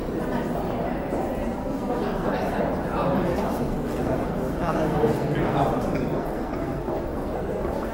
bochum, schauspielhaus, kassenfoyer
first theatre foyer with the cashpoint.
recorded june 23rd, 2008 before the evening show.
project: "hasenbrot - a private sound diary"
Bochum, Germany